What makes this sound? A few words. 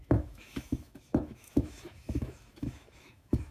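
toy horse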